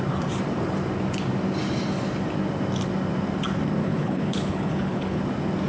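A person chewing a mouthful of soft cheesecake: faint, scattered mouth clicks about every second over a steady low hum.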